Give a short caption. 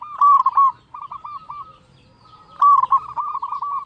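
Local zebra dove (perkutut) singing loudly.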